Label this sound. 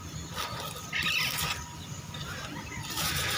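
grass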